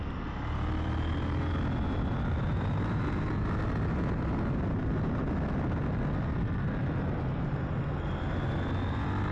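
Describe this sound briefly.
KTM 890 Duke R's parallel-twin engine under way, its revs climbing several times and dropping back as the rider accelerates and eases off, over a steady rush of road and wind noise.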